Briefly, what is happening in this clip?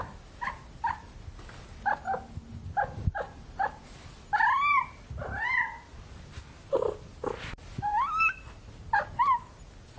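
Kitten mewing.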